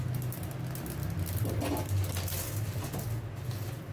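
Gas-stove burner flame running with a steady low hum, with faint crackling and a few light clicks as dried red chillies char and burn on a wire grill over it.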